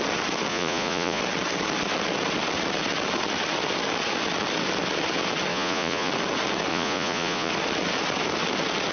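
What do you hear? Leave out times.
Heavy rain falling steadily on leaves and rocks, a dense, even pattering hiss with no letup.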